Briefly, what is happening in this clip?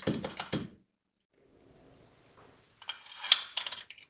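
Small metal toy tractor parts being handled and fitted by hand: clusters of light clicks, taps and rattles in about four bursts.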